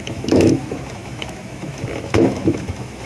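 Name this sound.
handling noise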